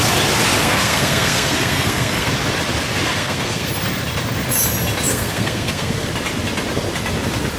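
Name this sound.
freight train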